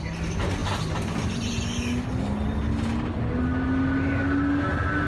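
Shuttle bus running and gathering speed, heard from inside the bus: a low rumble under a whine that rises steadily in pitch, joined by a higher whine about three seconds in.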